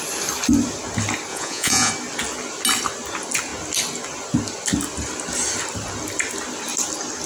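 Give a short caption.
A person eating rice and meat curry by hand: wet chewing and lip smacks, with fingers scraping and pressing food on a plate. The sounds come as irregular sharp smacks and clicks, a few of them loud.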